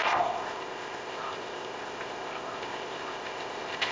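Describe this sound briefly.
Guinea pigs moving about in hay and wood-shavings bedding, sped up fourfold.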